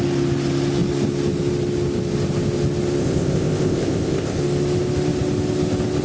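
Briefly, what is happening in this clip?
Small motorboat's engine running steadily, with water rushing past the hull and some wind on the microphone.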